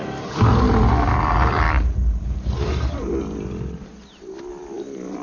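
Lions growling and snarling at a buffalo kill. A loud, deep roar-like growl comes about half a second in, followed by quieter growls and short snarls.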